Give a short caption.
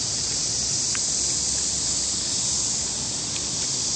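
Insects trilling steadily in a continuous high-pitched chorus, with a low rumble underneath.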